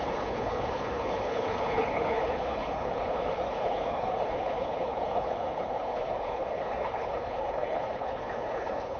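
Steady rumble of a steam-hauled passenger train, the LNER A3 Pacific Flying Scotsman and its coaches, running away from the listener into a tunnel.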